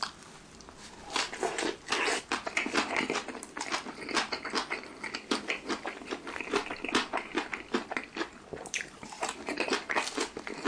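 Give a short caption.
Close-miked eating of napa cabbage kimchi and roasted seaweed (gim) with rice.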